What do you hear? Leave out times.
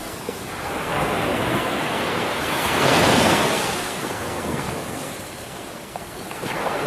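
Ocean waves washing in.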